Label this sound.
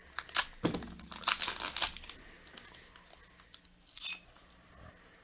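card pack wrapper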